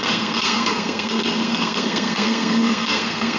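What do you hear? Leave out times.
Countertop electric blender running, mixing thin pancake batter.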